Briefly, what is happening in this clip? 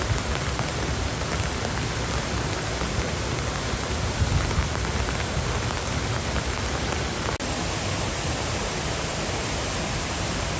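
Steady rain falling, an even hiss dotted with many small ticks of drops.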